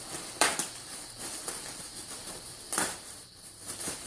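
Packaging rustling and crinkling as fursuit parts are lifted out of a box, with two sharper, louder rustles about half a second in and again about three seconds in.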